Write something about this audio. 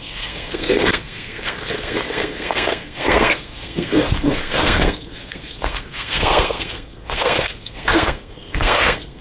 fabric rustling and sliding
me sliding a pair of lock-jaw pliers on some jeans in an attempt to try and get that zipper-like unholstering sound.
rustling, foley, fabric, movement, clothes, jeans, sliding